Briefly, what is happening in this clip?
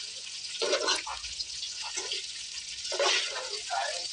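A metal spoon stirring and scraping chunks of potato and eggplant around an aluminium pot as they fry, in irregular strokes over a steady hiss.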